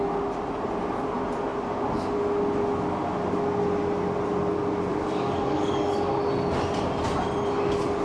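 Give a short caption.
Electric tram running along its rails, heard from on board: a steady rumble of wheels and running gear under a steady whine, with a few light clicks.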